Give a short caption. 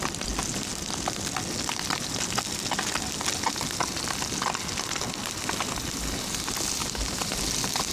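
Wood campfire crackling with sharp pops, and a bass fillet with asparagus sizzling in a cast-iron skillet over the flames.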